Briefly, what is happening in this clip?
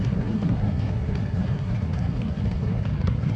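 Harley-Davidson V-twin motorcycle engines running steadily with a deep, loud rumble as the bikes ride together.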